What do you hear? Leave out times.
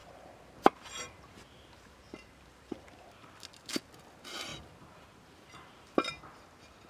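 A cleaver chopping chillies and garlic on a round wooden chopping block: scattered single knocks and several quick runs of chops, some with a short high metallic ring from the blade.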